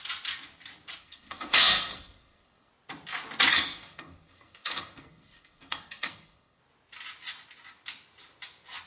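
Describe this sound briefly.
Metal attic ladder parts being handled and fitted by hand: scattered clanks, clicks and rattles.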